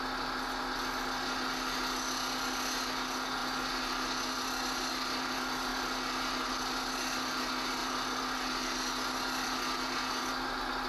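Bench grinder running with a steady motor hum while a high-speed steel plane iron is held against its coarse wheel, giving a continuous grinding hiss. The bevel is being ground down to the edge to remove a flat on a damaged iron.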